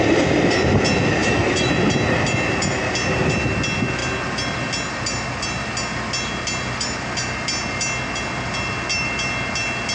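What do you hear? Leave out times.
Metra commuter train passing a grade crossing.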